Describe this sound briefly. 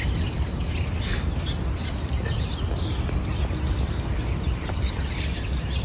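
Outdoor ambience: a steady low rumble with birds chirping on and off throughout.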